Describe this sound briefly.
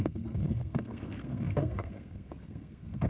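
Wind buffeting the microphone in gusty low rumbles, with scattered sharp clicks and knocks as a fish is reeled in and the rod is handled in a fishing kayak.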